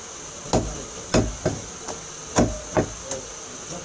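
Heavy butcher's cleaver chopping a leg of meat into bone-in pieces on a wooden chopping block: five sharp, uneven chops, the loudest a little over a second in and about two and a half seconds in.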